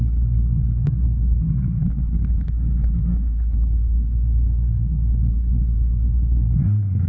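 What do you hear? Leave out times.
Model airplane engine running close-up.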